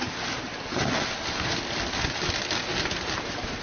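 Dry grain feed being scooped by hand out of a woven plastic sack into a bucket: an irregular rustle of the sack and a patter of trickling grain, loudest about a second in.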